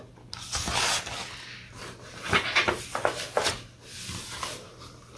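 Pages of a picture book being turned and handled: a few faint, short paper rustles and rubs.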